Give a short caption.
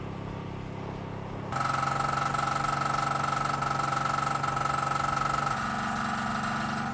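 A small engine running steadily with a constant hum.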